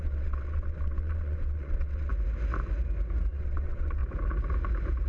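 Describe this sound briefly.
Airflow buffeting the microphone of a camera mounted on a hang glider in flight: a loud, steady, low wind rumble.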